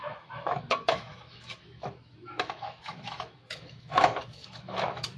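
Kitchen knife and metal tongs clicking and scraping against a stainless steel tray while a steamed chicken is cut up, with irregular sharp clinks.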